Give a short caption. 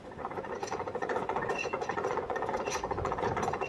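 Hand-cranked gear winch on a canal lock gate being turned, its gears clicking rapidly and steadily, with a few sharp metallic clanks and short high squeaks, as the sluices are opened to fill the lock.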